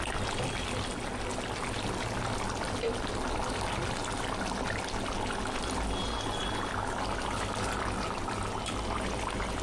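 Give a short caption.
Aluminium cooking pots, lids and utensils clinking and knocking now and then, about a dozen times, over a steady low hum.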